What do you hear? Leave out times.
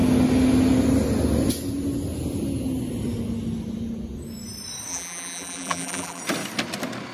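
Autocar WXLL McNeilus front-loader garbage trucks with Curotto-Can automated arms picking up trash carts. The engine revs up to drive the hydraulics as the arm lifts and tips a cart over the hopper, with sharp knocks and bangs as the cart is shaken and set back down, several times over.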